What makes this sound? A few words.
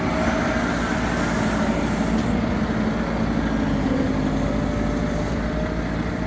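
excavator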